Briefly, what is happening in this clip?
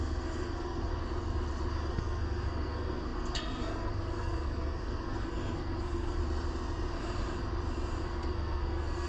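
Steady low rumble with a constant machine hum.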